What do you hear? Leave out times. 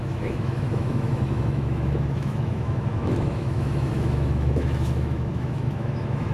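Inside a 2009 NABI 416.15 suburban transit bus under way, heard from near the rear: a steady low engine and drivetrain drone with road noise and small rattles. The drone swells and eases several times as the bus pulls away and slows.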